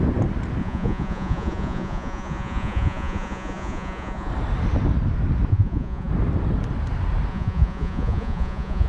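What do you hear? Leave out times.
Steady wind rumble on the microphone of a camera riding on a moving bicycle, mixed with the sound of motor traffic on the surrounding roads.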